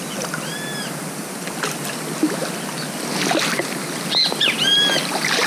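Hooked rainbow trout splashing at the surface as it is drawn in to the bank on a fly line: scattered short splashes and knocks from about one and a half seconds in. A bird gives a short arched call twice, about half a second in and again near the end.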